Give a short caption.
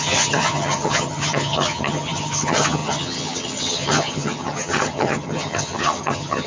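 A wooden spatula stirs and scrapes sliced onions and other ingredients in a nonstick frying pan, with frequent light knocks against the pan over a steady frying sizzle.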